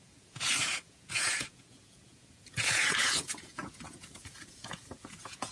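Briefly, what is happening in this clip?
A paper CD booklet insert being folded and pressed flat by hand.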